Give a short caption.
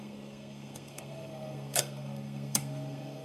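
Sharp metallic clicks and clinks of a steel bobbin case being fitted and snapped into the rotary hook of a Singer 241-12 industrial sewing machine.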